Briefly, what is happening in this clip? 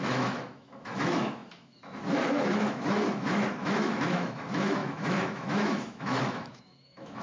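A 1926 Chevrolet Superior K's four-cylinder engine is cranked on the electric starter in four rhythmic bursts with pauses between them.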